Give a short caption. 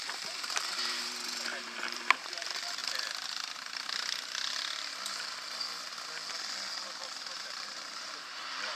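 Dirt bike engines running and revving as riders pass on the course, a steady buzzing that rises and falls, with a few sharp clicks.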